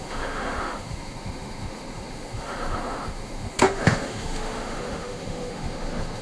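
A bow shot: the string snaps loudly about three and a half seconds in with a short ringing twang, and a second sharp knock follows a split second later as the arrow strikes.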